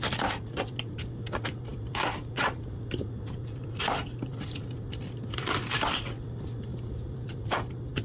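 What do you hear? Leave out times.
Kitchen knife chopping leafy greens and an onion on a plastic cutting board: separate knife strikes against the board at uneven intervals.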